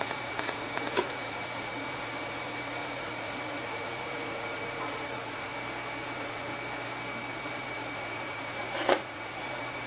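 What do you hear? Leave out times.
Steady hum of a running TIG welding setup with a constant high whine, broken by sharp clicks and taps of the torch and small parts being handled at the steel bench.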